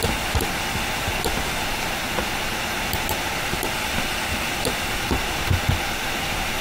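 Computer mouse button clicks and keyboard key presses while working at the computer: about ten sharp, irregularly spaced clicks over faint room hiss.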